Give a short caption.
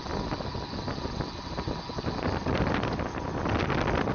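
Wind buffeting the microphone of a camera riding along on a road bicycle at race speed, a loud rushing noise that swells in gusts.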